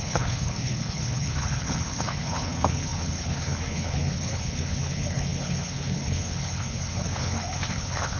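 Steady chorus of insects in summer vegetation, a continuous high hum, over a steady low rumble, with a few soft ticks and one sharper click about two and a half seconds in.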